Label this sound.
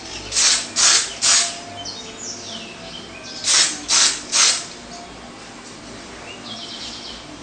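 spray paint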